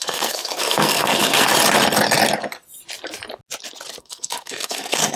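Small clear plastic parts bag crinkling and rustling in the hands as a 34-pin IDC ribbon connector is worked out of it. The crinkling is loudest in the first half, then gives way to lighter rustles and small clicks.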